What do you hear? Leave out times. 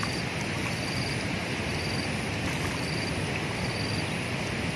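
An insect chirping.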